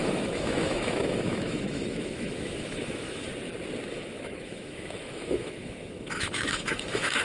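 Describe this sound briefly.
Wind rushing over the microphone of a skier's camera during a downhill run on skis.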